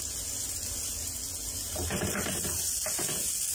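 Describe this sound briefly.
Aromatics sizzling steadily in a frying pan.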